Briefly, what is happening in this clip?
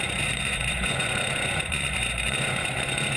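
Go-kart engine running steadily under way, heard close up from an onboard camera mounted on the kart.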